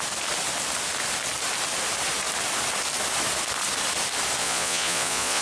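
Footsteps crunching on a gravel forest track, faint and irregular, over a steady hiss of running creek water. A short high whistled note sounds near the end.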